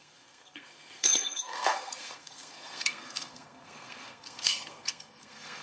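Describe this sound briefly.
Old steel muffler pipe being unscrewed from the aluminum exhaust port of a 1973 Briggs and Stratton engine: scattered metal clinks and scraping.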